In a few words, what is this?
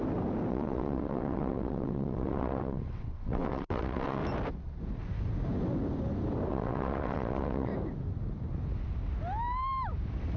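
wind noise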